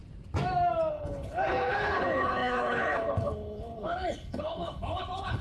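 A man's long, drawn-out shout, held for about a second and a half and sliding slightly down in pitch, with short shouted calls after it. It comes just after a single sharp knock of the basketball about half a second in.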